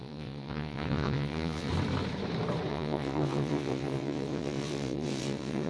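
Mark VII AquaJet XT touchless car wash spraying water and foam onto a car, heard from inside the cabin as a steady, muffled rushing rumble that gets louder about a second in.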